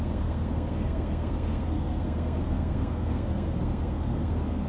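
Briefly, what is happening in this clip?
Maule light aircraft's piston engine and propeller droning steadily, heard inside the cockpit with rushing wind noise.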